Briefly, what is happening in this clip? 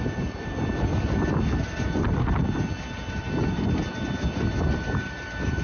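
Airport apron noise beside a parked Boeing 737.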